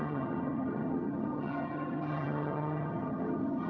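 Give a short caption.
A partial peal of several large church bells cast by the Rincker foundry, ringing together to ring in the Sunday service. Their strokes overlap into a steady, unbroken wash of deep and bright bell tones.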